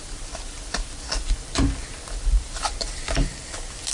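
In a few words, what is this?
card pack wrapper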